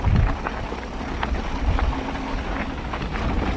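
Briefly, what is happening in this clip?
Wind buffeting the microphone of a mountain biker's action camera, rising and falling in gusts, with tyres crunching on a gravel trail and the bike rattling over bumps.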